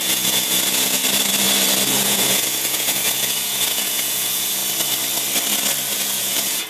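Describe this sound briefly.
DeWalt 20-volt cordless pressure washer (DCPW550) running, its pump motor humming steadily under the hiss of the turbo-nozzle spray.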